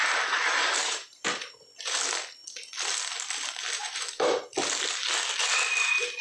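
Clear plastic wrap crinkling in the hands as it is handled and pulled off a handsaw, in several irregular bursts, with one sharp tap about four and a half seconds in.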